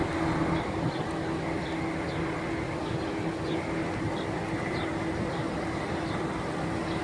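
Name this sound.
mechanical hum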